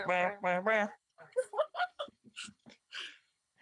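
A person's voice singing a held, sliding phrase for about the first second, then short broken bits of voice.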